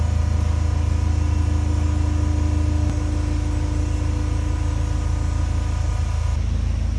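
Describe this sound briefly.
Narrowboat diesel engine idling, a steady low hum.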